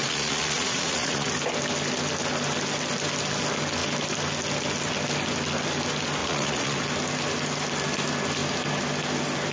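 Chicken masala gravy simmering in a pan: faint bubbling with small scattered pops over a steady low hum, with a single click about one and a half seconds in.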